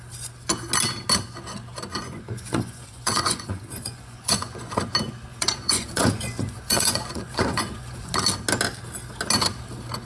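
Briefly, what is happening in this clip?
Steel and friction clutch plates of a Subaru 5EAT automatic transmission's high/low reverse clutch clinking and scraping as they are handled and stacked into the clutch drum, with irregular light metallic clicks.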